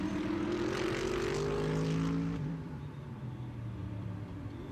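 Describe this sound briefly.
Race car engines at speed, several at once, their pitch rising and falling as they accelerate and pass.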